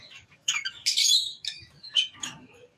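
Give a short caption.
Lutino peach-faced lovebirds chirping and screeching in short, high-pitched bursts.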